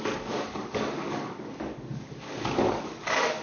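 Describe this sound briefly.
Cardboard shipping box and its cardboard packing inserts scraping and knocking as a boxed vacuum cleaner is tugged at to free it.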